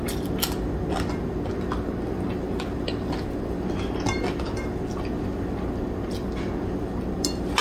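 Scattered faint clicks and light clinks of fingers picking food from a ceramic plate, over a steady low room hum. One sharp, much louder knock near the end.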